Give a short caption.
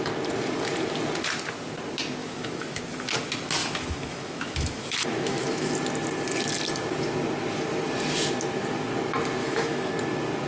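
Kitchen cooking sounds: utensils clicking against a plate and a frying pan over a steady low hum.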